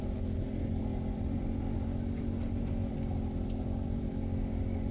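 Battery-powered aerator pump on a minnow bucket, running with a steady electric hum.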